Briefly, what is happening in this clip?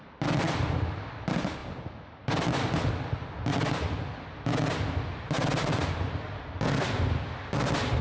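Daytime aerial firework shells bursting.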